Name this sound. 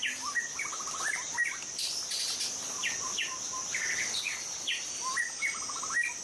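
songbird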